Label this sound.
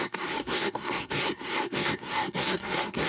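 hand saw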